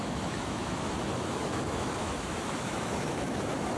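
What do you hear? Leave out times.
Sea waves breaking on the shore.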